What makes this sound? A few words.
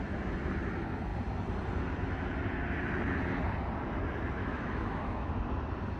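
freight train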